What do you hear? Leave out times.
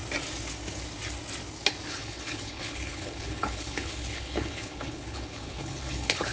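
Garlic, onion and minced meat sizzling in oil in a rice cooker's nonstick inner pot while a wooden spatula stirs and scrapes, with scattered clicks.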